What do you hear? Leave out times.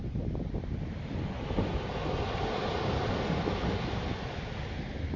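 Small waves breaking and washing up a sandy beach.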